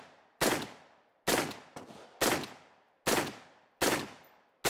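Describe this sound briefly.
CMMG Anvil semi-automatic rifle in .458 SOCOM fired in quick succession.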